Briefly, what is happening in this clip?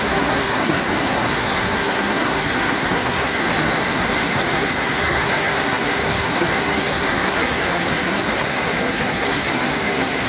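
Fast mountain river rushing over rocks in rapids: a steady, loud rush of whitewater.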